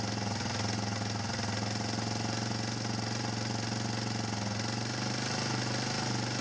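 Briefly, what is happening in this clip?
Yamaha Warrior 350's single-cylinder four-stroke engine running, with the choke off.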